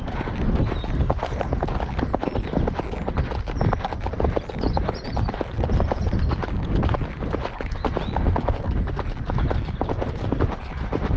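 Hoofbeats of a ridden pony moving at pace along a dirt and gravel track, a steady, rapid run of thudding strides.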